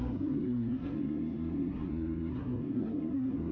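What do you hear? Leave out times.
A KTM 350 four-stroke single-cylinder dirt bike engine heard from the rider's helmet, revving hard, its pitch rising and falling again and again as the throttle opens and shuts through the dunes.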